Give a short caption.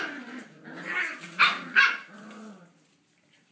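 Australian Shepherd puppies and an adult growling in play during a tug-of-war over a rope toy.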